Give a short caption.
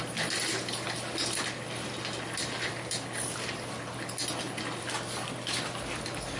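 Six-week-old boxer puppies eating from metal food bowls: faint, irregular clicks and taps of eating and of bowls being knocked, with a few louder clinks scattered through.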